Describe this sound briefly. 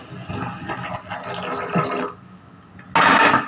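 Tea being poured from a pan into cups in several short spells of liquid splashing.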